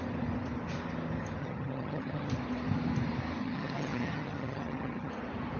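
Street traffic: a motor vehicle's engine hum, steady and low, with a hiss of road noise that swells briefly about two-thirds of the way through. A few light ticks sound over it.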